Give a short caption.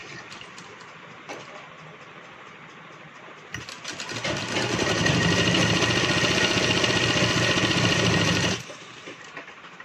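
Domestic sewing machine stitching a seam in folded fabric.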